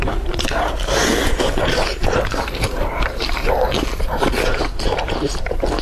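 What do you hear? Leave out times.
Close-miked biting and chewing of crisp-crusted fried filled cakes: a dense run of crunches and mouth sounds throughout.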